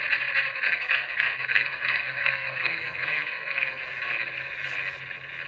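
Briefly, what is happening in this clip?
Blade Nano S3 micro RC helicopter's electric motors whining steadily in a hover.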